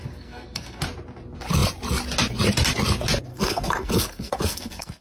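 A dog making a quick, irregular string of short vocal sounds, starting about one and a half seconds in.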